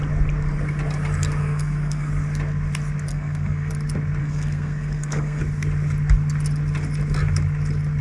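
A fishing boat's motor hums steadily and low while the boat sits on the water, with scattered light clicks and water lapping at the hull and one soft knock about two-thirds of the way through.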